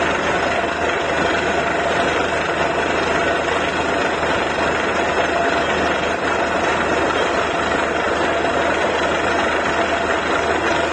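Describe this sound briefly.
Engine of a borewell drilling rig running steadily at a constant pitch.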